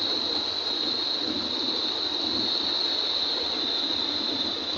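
Heavy rain pouring steadily, an even hiss with a steady high-pitched whine over it.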